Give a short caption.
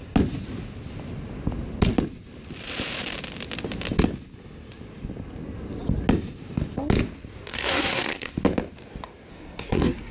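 Consumer aerial fireworks going off: about ten sharp bangs at uneven intervals as shells burst overhead.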